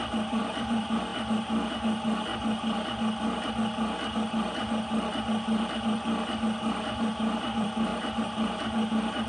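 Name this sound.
air compressor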